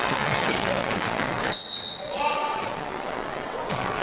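A basketball bouncing on a hardwood gym floor amid crowd voices, with sharp knocks echoing in the hall. About halfway through a single short, high referee's whistle sounds, and the play noise drops away after it.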